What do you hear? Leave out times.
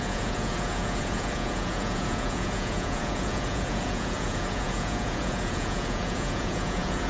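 Steady ship engine-room machinery noise: a loud, even roar with a low hum and a thin constant whine, and no change throughout.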